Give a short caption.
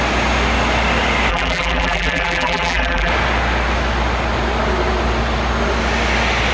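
Steady machinery noise inside a tunnel under construction: a continuous low hum under an even roar, with no change throughout.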